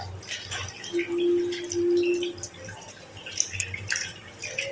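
Water from a tap splashing and dripping during hand and foot washing at a washroom sink, with a faint steady hum that comes and goes.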